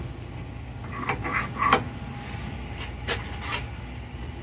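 American Flyer S gauge steam locomotive running on its track with a low steady hum and scattered sharp clicks and crackles, the loudest cluster about one and a half seconds in. The track has a short from a failed rail insulator, which makes the locomotive spark and sputter.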